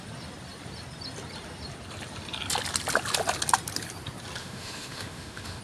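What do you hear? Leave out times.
A faint high chirp repeats over a low outdoor hiss.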